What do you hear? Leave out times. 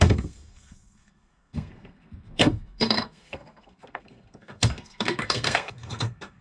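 Hands-on installation handling of a power inverter: irregular clicks, knocks and metallic clinks as battery-cable terminals are fitted to its posts and parts are set down and tightened.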